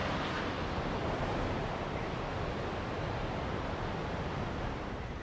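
Sea surf breaking on the shore mixed with wind buffeting the microphone: a steady rushing noise that eases near the end.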